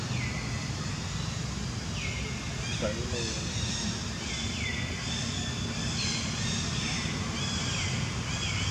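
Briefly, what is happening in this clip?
Outdoor ambience.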